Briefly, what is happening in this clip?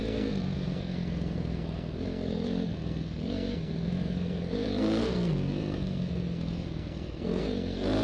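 2004 Honda CRF250R dirt bike's single-cylinder four-stroke engine revving under way, its pitch rising and falling over and over with throttle and gear changes.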